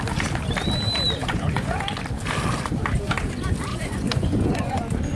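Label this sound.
horse hooves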